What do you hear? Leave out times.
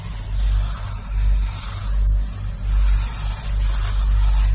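Hands rubbing and brushing over the paper pages of a notebook close to the microphone, a scratchy hiss of quick strokes.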